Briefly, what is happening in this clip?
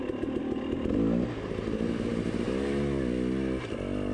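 2019 KTM 300 XCW TPI two-stroke dirt bike engine being ridden on the trail, its pitch climbing and dropping several times with the throttle.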